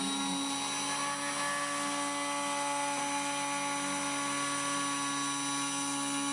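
CNC router spindle driven by a brushless DC RC airplane motor, running with a steady high whine while its bit cuts a gear outline in wood. Its pitch steps up slightly just after the start.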